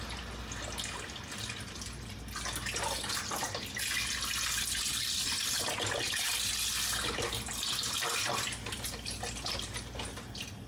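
Liquid running and dripping at a kitchen counter, strongest in the middle of the stretch, with a couple of light knocks near the middle and a steady low hum underneath.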